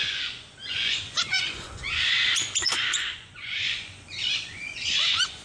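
Capuchin monkey screaming: hoarse, hissing calls about once a second, with short high squeaks mixed in.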